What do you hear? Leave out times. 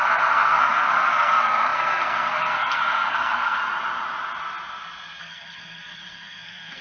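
Model train running along the track with a steady whirring rumble from its motor and wheels.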